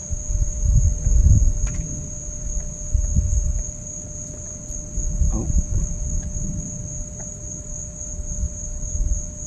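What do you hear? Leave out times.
Crickets chirring in a continuous high, fast-pulsing trill.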